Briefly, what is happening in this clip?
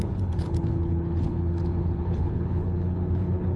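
Sports-car engine heard from inside the cabin at speed on a track.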